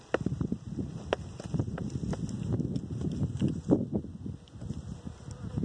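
Uneven low rumble with scattered small clicks and taps: wind buffeting a phone's microphone while it is handled and panned.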